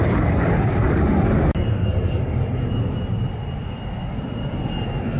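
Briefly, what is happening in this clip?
Fighter jet engines of low-flying military jets, among them an F-35 on approach with its landing gear down, running continuously with a high steady whine over the noise.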